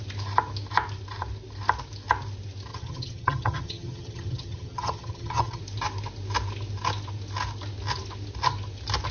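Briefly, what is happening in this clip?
Kitchen knife slicing kencur (aromatic ginger) leaf stalks on a cutting board.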